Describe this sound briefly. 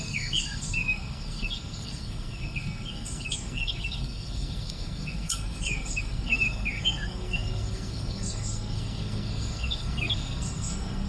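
Small birds chirping in many short high notes throughout, with a few sharp clicks, over a low steady hum.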